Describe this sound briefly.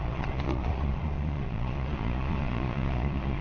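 Steady wind rumble on a handlebar-mounted GoPro's microphone and road noise from a bicycle in motion.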